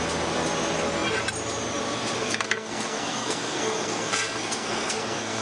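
Steady factory machinery noise with a low hum, with scattered light clinks and knocks as stacked metal frying pans are handled.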